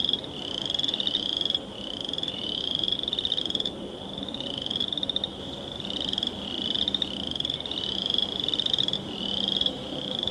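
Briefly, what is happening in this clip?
Chorus of frogs.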